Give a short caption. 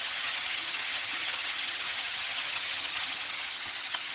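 Yakisoba noodles, cabbage and pork sizzling steadily in a hot frying pan as they are stir-fried.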